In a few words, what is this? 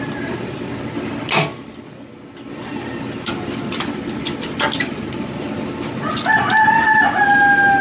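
rooster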